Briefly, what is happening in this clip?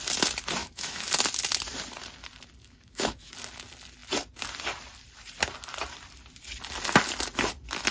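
Chewy clay fizz slime, a clay slime mixed into snow fizz, being stretched, folded and pressed by hand: dense crackling and popping sizzles as trapped air bursts, in quick clusters with a couple of brief lulls.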